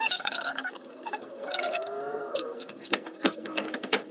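Stainless box grater handled over a stainless saucepan while grated ginger is knocked off it: wavering squeaky tones in the first half, then several sharp taps near the end as the grater is knocked against the pan.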